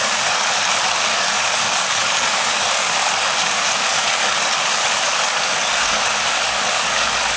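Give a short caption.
Small waterfall tumbling down a mossy rock bank.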